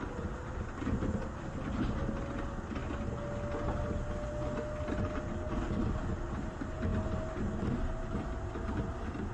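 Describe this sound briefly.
Rubber-tyred people-mover car of the Yamaman Yukarigaoka Line pulling away from a station, heard from the cab: a drive whine rises in pitch as it gathers speed, over running noise that grows louder with short knocks and rattles.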